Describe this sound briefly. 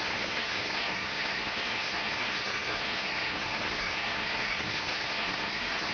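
Heavy thunderstorm rain pouring down, a loud, even hiss that never lets up.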